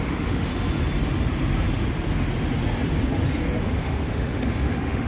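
Outdoor street ambience: a steady low rumble of street and traffic noise, with faint scattered clicks from about halfway through.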